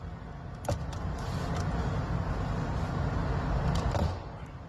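Plastic retaining clips of a 2018 Lincoln Navigator's door panel popping loose as the panel is pried off with a plastic pry tool: a small click about a second in and a loud sharp snap about four seconds in, over a steady low rumble.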